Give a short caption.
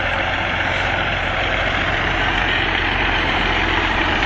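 Claas Arion 630 tractor's six-cylinder diesel engine running steadily while ploughing.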